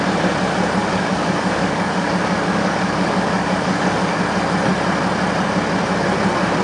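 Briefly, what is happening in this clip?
A vehicle engine idling steadily: an even low hum with no revving.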